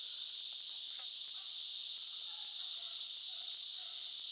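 Steady, even chorus of insects: a continuous high-pitched hiss that does not change.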